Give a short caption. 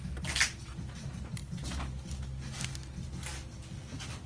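Small tool-handling noises at a workbench: a few faint clicks and scrapes as a soldering iron and pliers are handled against foiled glass pieces, over a steady low hum.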